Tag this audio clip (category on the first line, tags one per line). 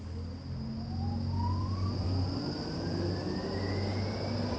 Soundscapes > Urban
streetcar
tram
transport